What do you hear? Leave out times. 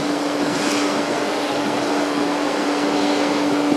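Sr1 electric locomotive at a standstill or barely moving.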